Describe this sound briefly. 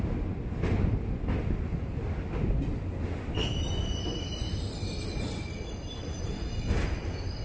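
Passenger train running over a steel truss rail bridge, a steady heavy rumble of the wheels on the track with a few sharp knocks.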